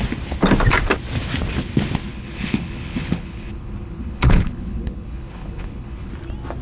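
A door being pushed open with a clatter about half a second in, then swinging shut with one loud thud a little past halfway, with light footsteps between.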